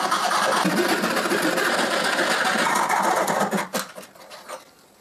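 Fine-bladed marquetry saw (fret saw) cutting through plywood in quick rasping back-and-forth strokes, which stop just before four seconds in. A couple of light clicks follow, the sharpest at the very end.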